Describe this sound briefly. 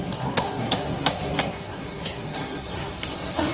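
A metal ladle clanking and scraping against a wok in quick, irregular strikes as a seafood boil is stirred, over the steady rushing noise of a high-flame gas wok burner.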